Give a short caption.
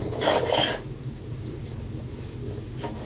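Backer board rubbing and scraping against a wooden shadow box frame as it is forced into place, catching on a photo corner.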